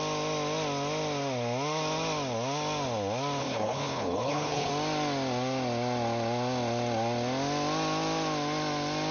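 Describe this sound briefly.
Two-stroke petrol chainsaw running at high revs through wood, its engine pitch wavering as the chain loads up in the cut.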